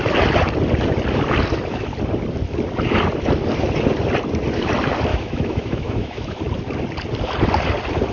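Wind buffeting the microphone over choppy reservoir water, with small waves splashing close by at irregular moments about a second apart.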